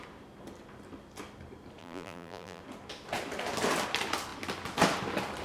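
Crunching of a tortilla chip with hot crab dip chewed close to the microphone. About three and a half seconds in comes a loud run of crinkling as a plastic Doritos chip bag is handled.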